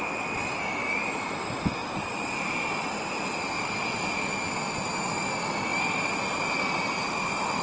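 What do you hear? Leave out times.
Syma S33G radio-controlled toy helicopter in flight high overhead.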